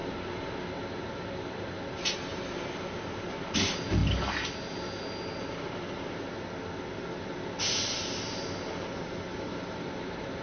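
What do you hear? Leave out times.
Toilet in a Long Island Rail Road M7 commuter railcar flushing: several short rushes of air and water and a sharp click, over the steady running noise of the train car.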